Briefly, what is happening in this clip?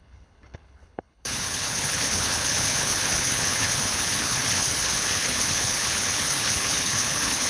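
Heavy rain falling steadily as a loud, even hiss.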